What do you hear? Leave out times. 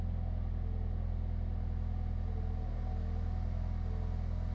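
Ford Bronco's 2.3 L EcoBoost turbocharged four-cylinder through its exhaust.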